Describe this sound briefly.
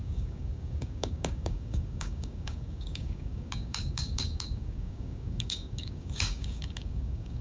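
Small clicks and taps of a precision screwdriver handle and its extension shaft being handled and fitted together.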